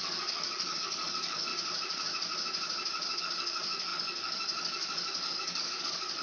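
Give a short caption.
Crossley OE1 stationary oil engine running steadily, its mechanism making a fast, even rhythmic beat.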